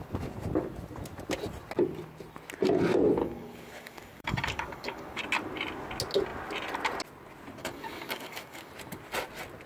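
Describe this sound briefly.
Irregular knocks, clicks and rattles of hands working on the plastic tub and fittings of a Hotpoint washing machine during reassembly.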